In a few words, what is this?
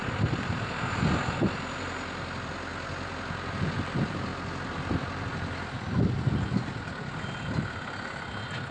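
vehicle engine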